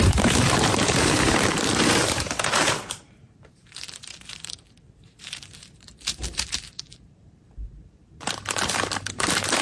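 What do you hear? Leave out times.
Plastic candy and snack wrappers being crinkled and torn open by hand. The dense crackling comes in long bouts separated by short pauses.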